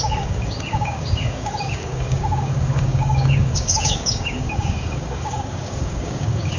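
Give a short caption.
Birds calling.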